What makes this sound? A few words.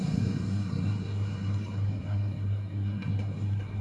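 hum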